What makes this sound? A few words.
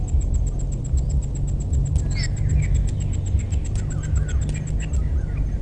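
duckling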